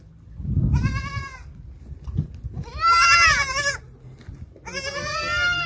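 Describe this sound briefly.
Goats bleating, about eight separate calls one after another, several of them long and wavering in pitch.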